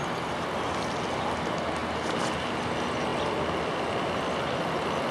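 Distant twin-engine jet airliner on the runway, its engines making a steady rushing noise. A short sharp click sounds just after the start.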